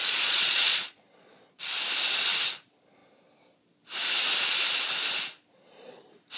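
Four hard puffs of breath blown through a drinking straw onto the rotor of a small 3D-printed magnet motor, spinning it up to speed. Each puff is a loud rushing hiss about a second long, with short quiet gaps between them.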